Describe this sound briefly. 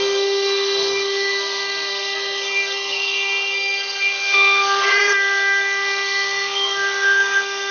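A woodworking power tool running steadily with a constant whine.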